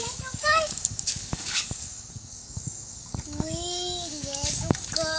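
A young child's voice: short high exclamations near the start, then a long drawn-out cooing "ooh" about three seconds in. Scattered small sharp knocks and taps sound throughout.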